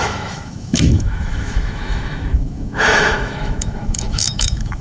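A sharp knock about a second in, then a man breathing out in long, heavy sighs, with a few short clicks near the end.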